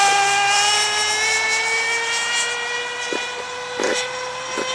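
Small high-revving nitro engine of an RC monster truck buzzing at speed, its pitch creeping slowly upward as it grows fainter while the truck drives away. A few short clicks or knocks come in the second half.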